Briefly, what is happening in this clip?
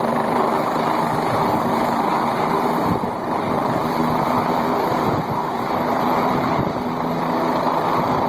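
Medical helicopter's turbine engine and rotors running steadily on the helipad before lift-off.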